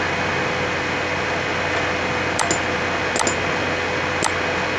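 Three sharp computer mouse clicks, about a second apart, from halfway in, over a steady hiss with a faint hum.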